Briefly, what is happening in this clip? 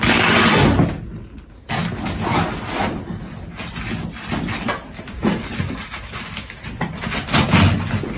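A nylon tactical backpack being packed and closed with an axe inside: fabric rustling and scraping.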